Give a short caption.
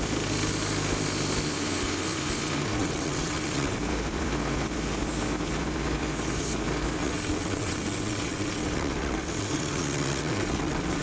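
Bench grinder with a wire wheel running steadily, a low motor hum under a scratchy hiss that swells and fades as small metal parts are pressed against the spinning wire brush.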